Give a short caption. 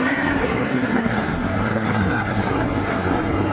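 Douglas DC-3's twin radial piston engines and propellers droning steadily as it flies past, the tone sweeping and phasing as the aircraft moves overhead.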